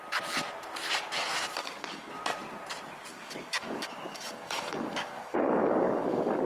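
Tennis balls struck by racquets and bouncing on a hard court during a rally: a string of sharp, irregular pops, some with a short ring. About five seconds in, a steady rushing noise comes in abruptly.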